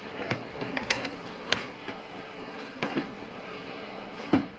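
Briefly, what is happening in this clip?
Handling noise of a Greenworks Pro 60V cordless chainsaw: scattered plastic clicks and knocks as its battery pack is taken out and the saw is set down on a bathroom scale.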